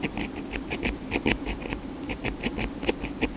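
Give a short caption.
Close-up ASMR ear-cleaning sound: a bamboo ear pick scratching and scraping in an earbud, a quick, unbroken run of small crisp scratches, with the odd louder click.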